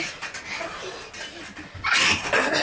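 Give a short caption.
Young girls laughing and giggling during play.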